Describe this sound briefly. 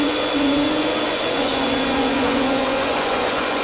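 Canister vacuum cleaner running steadily with a high motor whine as its floor head is pushed over carpet tiles.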